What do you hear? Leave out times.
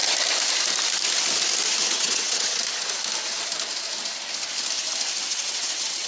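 Accucraft DSP&P 2-8-0 live-steam model locomotive running on garden-railway track: a fast clatter with a steady hiss.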